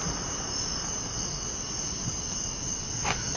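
A steady high-pitched whine or trill with a fainter lower tone, over a low hum and faint hiss, with a couple of faint knocks near the end.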